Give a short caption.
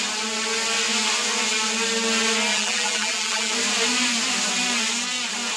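Quadcopter's four brushless motors and propellers running steadily, a continuous two-tone buzz over a wide rush of propeller wash, wavering slightly in pitch as the flight controller trims motor speeds.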